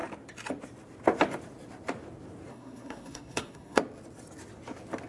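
A plastic headlight bracket being fitted to a headlight assembly: scattered light clicks and knocks of plastic on plastic, the sharpest about a second in and again about three and a half seconds in.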